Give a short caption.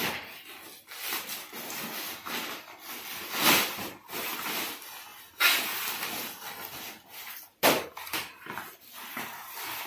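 A tape-wrapped plastic parcel being cut with scissors and torn open by hand: irregular rustling, crinkling and tearing with many short sharp crackles.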